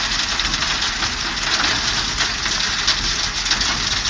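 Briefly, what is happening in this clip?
Sand sieving machine running: electric motors, belt conveyors and a screen working, with sand and grit pouring through and off the conveyor. A steady, dense hiss peppered with many small ticks and rattles.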